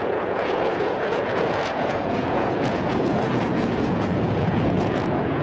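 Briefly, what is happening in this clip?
Lockheed Martin F-35's single Pratt & Whitney F135 afterburning turbofan running at full power on takeoff, a loud, dense roar.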